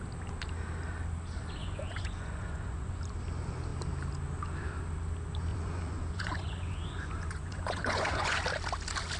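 Creek water sloshing around a hand as a smallmouth buffalo is released, with a louder splash about seven and a half seconds in as the fish kicks away. A steady low hum runs underneath.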